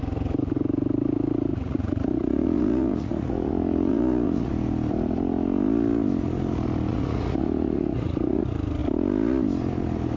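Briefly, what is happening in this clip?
Turbocharged 2021 Yamaha YZ450F single-cylinder four-stroke engine under way on a dirt trail, the revs rising and falling again and again as the rider throttles on and off, with frequent clatter from the rough ground.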